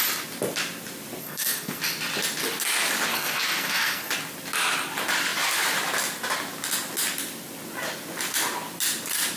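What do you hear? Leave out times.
Aluminium forearm crutch tips and metal HKAFO leg braces knocking and clinking on a hardwood floor during a slow braced walk with the legs dragged forward: a string of irregular knocks and metallic clinks.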